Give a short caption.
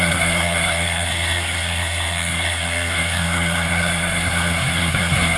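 Single-engine light aircraft's engine and propeller running steadily in flight, heard from inside the cockpit.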